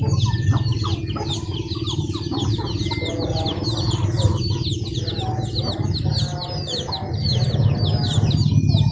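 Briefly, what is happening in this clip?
Chickens feeding as a flock: hens clucking low while chicks peep in a fast, continuous stream of short high calls.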